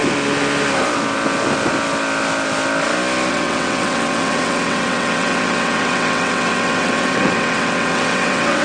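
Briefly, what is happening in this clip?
Motorboat engine running steadily while towing at speed.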